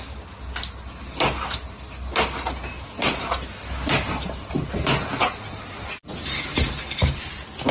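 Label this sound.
knife chopping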